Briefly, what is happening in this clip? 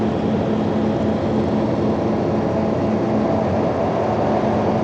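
Steady running noise heard from inside a moving vehicle: a constant rumble and hum.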